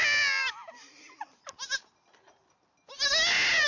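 Newborn goat kid, about four hours old, bleating loudly for its mother: a long wavering bleat at the start, a short one in the middle, and another long bleat about three seconds in.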